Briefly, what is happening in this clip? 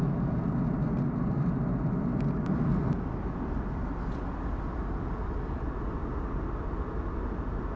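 Steady cabin noise of an Airbus A340-600 airliner at cruise altitude: the constant rumble and rush of airflow and its four Rolls-Royce Trent 500 jet engines, heard from a window seat.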